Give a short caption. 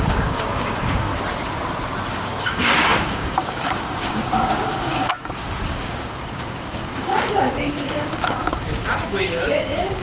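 Horse's hoofbeats thudding on sand arena footing as it trots past.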